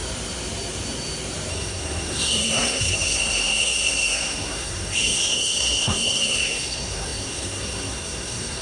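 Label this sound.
whistling whine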